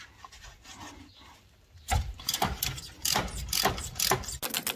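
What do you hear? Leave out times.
Ratchet wrench clicking and metal tool clinks as a loose rear brake caliper guide pin is unscrewed.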